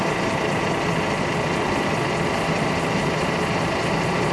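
Ormac VTS shoemaking machine running steadily: a constant mechanical drone with a high, unchanging whine.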